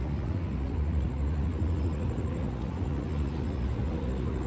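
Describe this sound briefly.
Steady low rumble of outdoor city ambience, mostly distant road traffic, with faint voices in the background.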